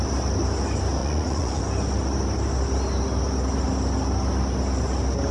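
Steady high-pitched insect chorus, one unbroken drone, over a constant low rumble.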